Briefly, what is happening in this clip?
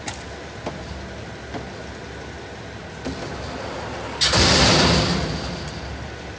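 Mack front-loading garbage truck's diesel engine idling steadily.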